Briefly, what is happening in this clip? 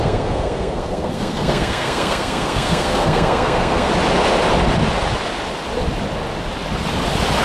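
Sea waves breaking and washing up a beach.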